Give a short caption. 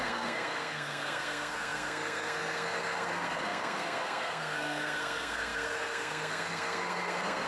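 Henry Xtra HVX200 tub vacuum cleaner running with its Airo brush floor head being worked over carpet: a steady motor and suction hiss with a high whine that wavers a little in pitch, and a couple of light clicks.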